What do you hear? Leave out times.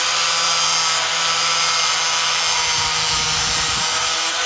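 Electric angle grinder running without a break, one steady motor tone whose pitch slowly sags and recovers a few times.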